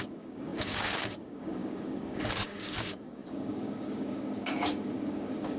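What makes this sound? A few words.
welder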